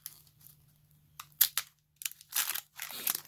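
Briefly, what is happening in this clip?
Foil Pokémon booster pack wrapper being torn open and crinkled by hand.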